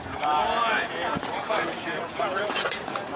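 A single sharp pop of a pitched baseball into the catcher's mitt about a third of half a second in, followed by voices calling out on the field.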